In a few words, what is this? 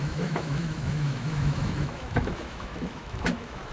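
boat engine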